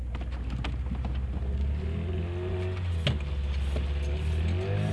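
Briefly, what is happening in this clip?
Tohatsu 18 outboard motor running steadily while pushing a river ferry.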